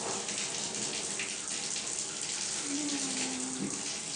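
Running water from a tap, splashing steadily into a stainless steel bathing tub and over a dog being washed.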